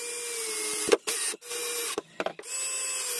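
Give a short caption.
Cordless drill/driver driving screws through small metal connector plates into wood, in several short bursts with sharp clicks between them. The motor's pitch sags as each screw pulls tight.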